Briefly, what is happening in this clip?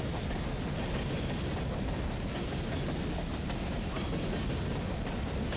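Freight train of covered hopper grain cars rolling past close by, with a steady rumble and clatter of wheels on the rails.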